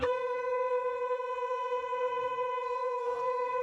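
A conch shell (shankha) blown in one long, steady note that sets in a moment after a brief pause.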